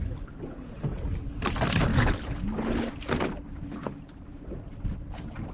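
Wind buffeting the microphone and water lapping against a small boat's hull at sea. About one and a half to three and a half seconds in there is a louder spell of splashing and knocking as a small fish is lifted over the side on a handline.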